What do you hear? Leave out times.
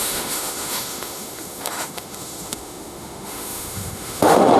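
Blackbox Vaporizer firecracker going off.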